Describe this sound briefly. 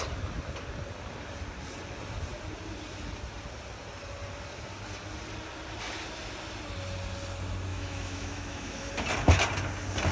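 Excavator at work unloading a steel railway gondola. Its diesel engine runs with a steady low rumble and hum.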